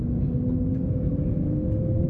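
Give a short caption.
Airbus A330-900neo's Rolls-Royce Trent 7000 engines heard from inside the cabin over a steady rumble: a whine holds a low pitch.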